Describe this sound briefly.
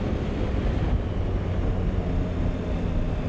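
Triumph Tiger 1050's three-cylinder engine running under way on a mountain road, mixed with steady wind noise on the microphone; the engine's pitch steps up or down a few times as the throttle and gears change.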